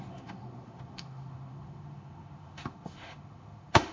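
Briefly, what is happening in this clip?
A hatchet chopping into a wooden 4x4 post: a few sharp strikes.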